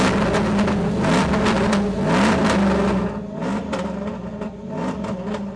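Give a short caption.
Bowler Nemesis rally car engine revving hard, its pitch rising and falling as it is driven.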